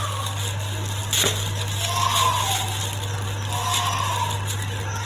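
Plastic bag crinkling as fingers work at a tight knot that won't come undone, with one sharp click about a second in. A steady low hum runs underneath.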